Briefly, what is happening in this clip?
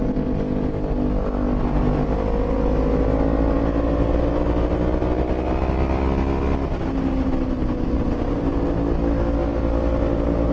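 Small parallel-twin sport motorcycle engine pulling hard through the gears on a winding road.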